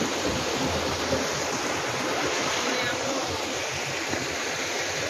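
A rocky mountain stream rushing steadily over and between boulders: a continuous, even hiss of running water.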